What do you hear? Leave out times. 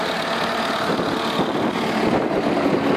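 Turbocharged LTZ T-40 tractor's air-cooled four-cylinder diesel running steadily under load while it drives a rear-mounted rotary tiller through garden soil.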